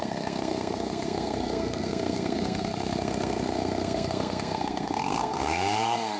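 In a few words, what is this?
chainsaw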